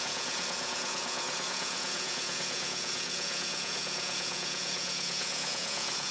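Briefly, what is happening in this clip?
A 600-line-per-minute graphics printer printing.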